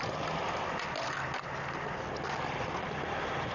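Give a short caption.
Skateboard wheels rolling on concrete, broken by many sharp clacks of tail pops and landings. Trucks grind along ledges and a metal flat bar, with a sudden change in the sound at each cut between clips.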